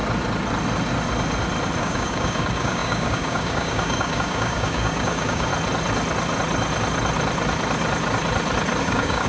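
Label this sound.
truck engine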